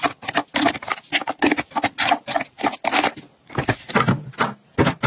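Rapid clicking and clacking of plastic lipstick tubes, boxes and makeup cases being set down into clear acrylic organizers, with a brief sliding sound a little past the middle.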